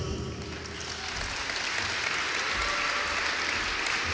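Audience applauding: many hands clapping together, swelling about a second in and then holding steady.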